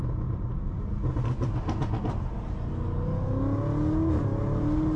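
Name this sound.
car engine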